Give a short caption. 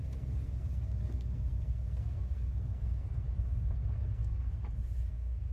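Steady low rumble of a car driving, heard from inside the cabin: engine and tyre noise on a paved road.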